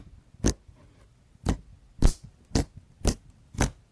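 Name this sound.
slime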